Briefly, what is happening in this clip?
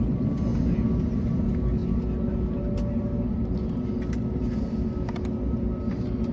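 Airbus A321neo cabin noise while taxiing: the engines run steadily at low power with a steady hum and a faint whine, and a few light clicks come through the airframe.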